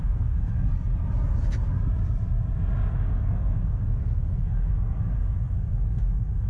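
Car rolling along with a loud, steady low rumble from its worn-out wheel bearings.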